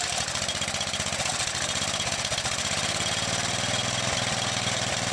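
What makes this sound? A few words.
lawnmower engine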